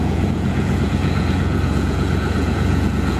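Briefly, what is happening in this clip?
Kometa hydrofoil's diesel engines running with a steady low drone.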